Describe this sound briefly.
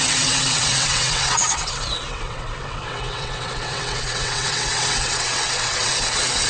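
Turbocharged Toyota Avanza driving at speed, heard from inside the cabin: a steady engine drone under loud road and wind noise, with the engine note stepping in pitch a few times.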